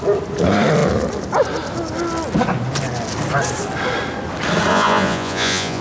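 A man's short pained grunt, then faint horse whinnies a few times in the first half.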